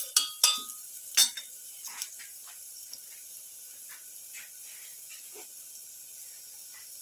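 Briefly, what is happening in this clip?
Perforated metal spatula scraping and clanking against a steel pan while stirring sautéing garlic cloves and shallots, in three bouts of quick strokes with a ringing metallic clink.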